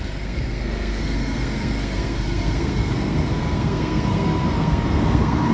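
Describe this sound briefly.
Passenger train hauled by an EP2K electric locomotive approaching along the track.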